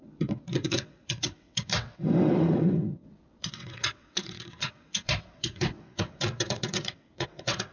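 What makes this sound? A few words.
magnetic balls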